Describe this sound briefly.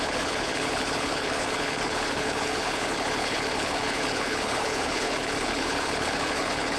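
Portable band sawmill's engine running steadily.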